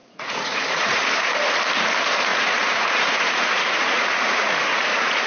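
Large audience applauding: a dense, steady clapping that comes in suddenly about half a second in, after a moment of near silence.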